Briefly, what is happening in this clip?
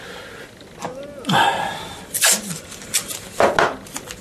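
Metal bulldog clips being handled and removed from an easel board, with clicks, clinks and knocks and a short rustle of watercolour paper.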